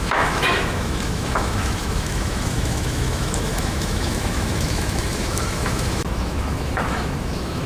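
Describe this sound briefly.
Kitchen knife slicing carrots into strips on a wooden cutting board.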